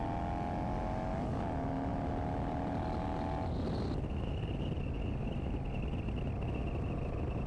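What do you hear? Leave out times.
Harley-Davidson V-twin touring motorcycle engine and exhaust heard while riding, with a rushing noise underneath.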